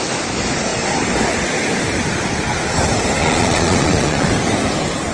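Pacific Ocean surf breaking and washing up a sand beach as a steady rushing hiss, growing a little louder around the middle as a wave comes in. Wind buffets the microphone.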